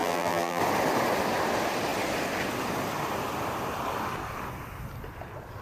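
Small waves washing through shallow surf, a steady rush that dies down over the last couple of seconds.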